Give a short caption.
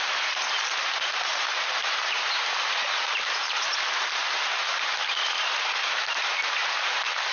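Steady dry scratching with many small crackles: an oil stick rubbed over rough watercolour paper.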